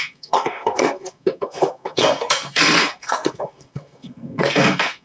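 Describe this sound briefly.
Packaging handled in irregular bursts of rustling, scraping and knocking as a hockey card box is opened: the metal tin of a 2013-14 Upper Deck The Cup box is taken out and its lid lifted, and the cards inside are unwrapped.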